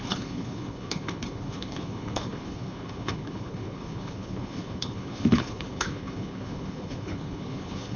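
Scattered small metallic clicks and taps from handling a Kodak Retina folding camera's shutter assembly as it is lifted off the camera body. The loudest is a click with a dull knock about five seconds in.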